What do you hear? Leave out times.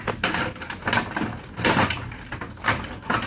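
White plastic housing panels of an HP 4001 laser printer being fitted back on by hand. Irregular plastic clicks, knocks and scrapes come as the top cover is lowered and seated.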